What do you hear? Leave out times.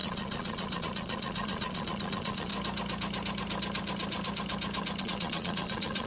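Toy steam engine driving a line shaft and belt-driven model workshop machines, running steadily: a fast, even mechanical beat over a steady hum.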